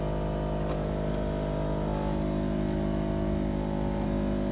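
Toyota Camry engine idling, heard from inside the cabin: a steady hum made of several even tones, with a faint click about a second in.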